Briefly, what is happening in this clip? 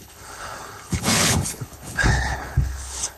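Handling of a cardboard parcel.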